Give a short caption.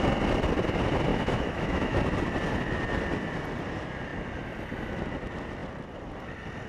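Honda CRF250 Rally's single-cylinder 250 cc engine pulling away from a standstill and revving up through the gears, its pitch climbing in each gear and dropping at the shifts.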